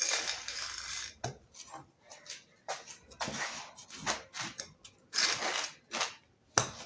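Wood chisel cutting a hinge recess into the edge of a wooden door, driven by a wooden mallet: several short scraping cuts with a few sharp knocks among them.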